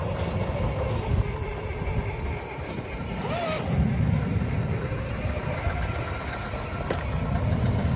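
Electric RC rock crawler's motor and gear drivetrain whining, rising and falling in pitch as it works up a rock face, over a low rumble, with one sharp click about three-quarters of the way through.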